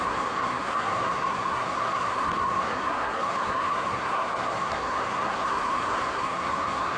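Steady background hiss with a constant mid-pitched whine running through it, unchanging throughout.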